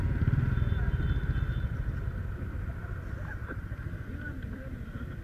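Motorcycle engines idling, a low pulsing rumble that fades gradually.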